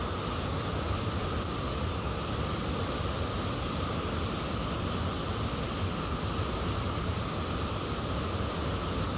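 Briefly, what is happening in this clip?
Steady, loud rush of river water pouring over a wide dam spillway.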